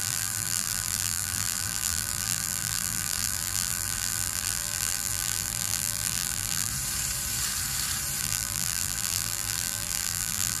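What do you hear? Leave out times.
Small electric motor of a miniature model tractor running steadily while its rear wheel spins in loose sand, making a steady hiss; the tractor is stuck.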